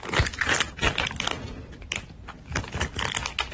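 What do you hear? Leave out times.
Small clear plastic zip-lock bag and holographic nail foil crinkling faintly as the foil is worked back into the bag, a run of irregular crackles.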